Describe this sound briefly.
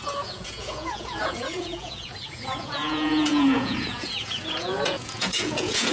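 Chickens clucking.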